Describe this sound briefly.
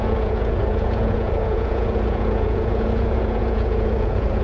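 A 1939 Fordson Model N's 4.4-litre four-cylinder petrol/TVO engine runs steadily under load as the tractor pulls a two-furrow trailed plough through the ground.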